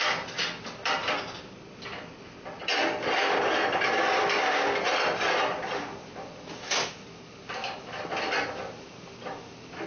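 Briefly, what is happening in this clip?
Galvanized steel beam clamp pieces clinking and rattling against each other and the steel beam as they are hooked on and fitted by hand. The clatter comes in several short bursts with quiet pauses between.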